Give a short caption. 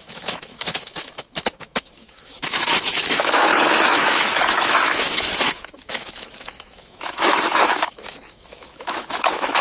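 Plastic bags crinkling and rustling with small clicks.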